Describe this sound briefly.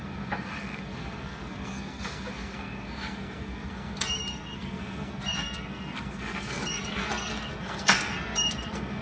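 Desktop jewelry laser welding machine running with a steady low hum.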